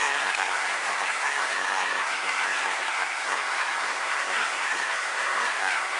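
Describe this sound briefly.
Audience applauding: a steady, dense round of clapping.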